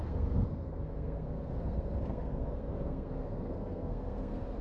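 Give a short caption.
Large container ship under way: a steady low engine rumble with a constant hum.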